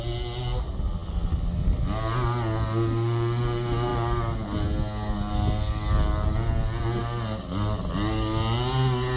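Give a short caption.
Small two-stroke petrol engine of a 1:5 scale RC monster truck running under load, its pitch rising and falling again and again as the throttle is worked.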